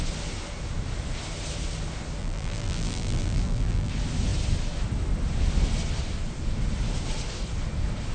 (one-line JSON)
{"title": "field east from Wicko - wind turbine", "date": "2015-08-16 00:04:00", "description": "standing under a huge wind turbine at midnight. it was totally dark, only a red blinking warning light at the top of the tower poorly illuminated the structure and the ground around it. the swoosh of the enormous propeller together with the ripping wind were breathtaking and pretty scary. at the same time the sound was very hypnotic. the wail of the turbine went up and down as if a plane was landing and taking off.", "latitude": "54.68", "longitude": "17.63", "altitude": "20", "timezone": "Europe/Warsaw"}